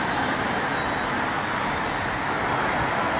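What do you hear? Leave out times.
Street traffic.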